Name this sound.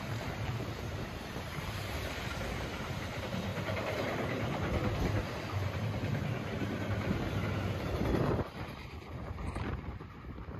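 freight train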